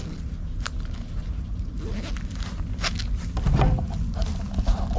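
Fabric rustling and zipper rasp of a beekeeping jacket and veil being zipped up, followed by footsteps over dry leaves and grass. A few sharp clicks stand out, the loudest nearly four seconds in.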